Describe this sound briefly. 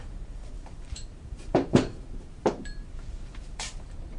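Stainless steel air tubes and other small parts of a soft serve machine clinking and knocking as they are set down on a table and handled.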